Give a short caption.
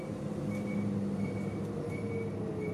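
Route bus heard from inside the cabin while under way: its engine drones and rises and falls in pitch as the bus pulls away and changes speed.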